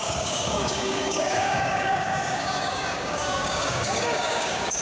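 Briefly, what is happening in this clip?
Handball match play in a sports hall: the ball bounces on the court floor in repeated short thuds, with players' shouts and calls echoing throughout.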